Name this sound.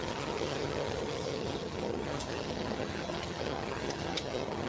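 freight train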